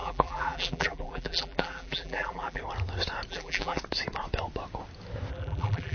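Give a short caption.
A man whispering close to the microphone, the words not clear, with many short sharp clicks scattered through it.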